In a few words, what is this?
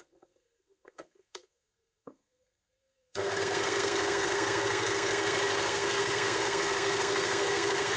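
overlocker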